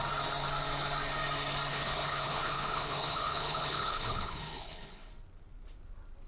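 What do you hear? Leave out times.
Variable-speed power feed motor on a Rockwell milling machine driving the table.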